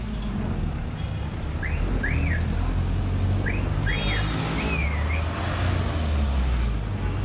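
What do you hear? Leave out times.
Passing jeepneys' diesel engines and street traffic making a steady low rumble.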